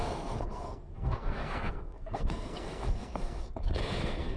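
Footsteps and scuffs on dry, sandy, crumbly earth, crunching irregularly, with rustling hiss that is loudest in the first second.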